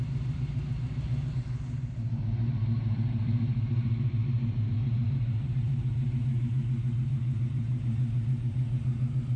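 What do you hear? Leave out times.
1970 Chevrolet C-10's 350 V8, with headers and dual Flowmaster-style mufflers, idling steadily with an even exhaust pulse.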